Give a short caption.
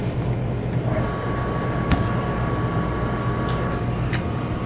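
Steady low electric hum of a Slurpee machine running.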